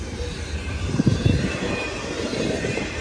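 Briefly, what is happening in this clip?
Double-stack intermodal container well cars rolling past, a steady rumble and clatter of steel wheels on rail that swells and eases as the cars go by, with a faint high wheel squeal over it.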